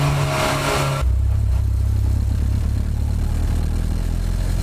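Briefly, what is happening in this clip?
The four-cylinder engine of a 1992 Honda Accord fitted with individual throttle bodies, heard from inside the car while driving. Its pitch climbs and dips with the throttle.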